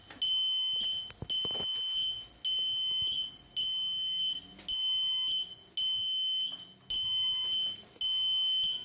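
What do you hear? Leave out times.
A power cable being sawn through.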